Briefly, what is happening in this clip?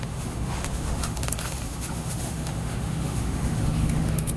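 Low, steady wind rumble on the microphone, building slowly, with light footsteps and rustling through dry grass.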